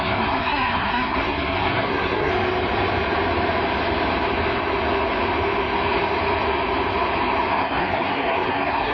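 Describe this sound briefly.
Boeing C-17 Globemaster III's four turbofan engines running steadily at high power in reverse thrust as the aircraft backs up along the runway: a loud, unbroken jet noise with several held whining tones.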